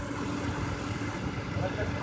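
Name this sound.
car engine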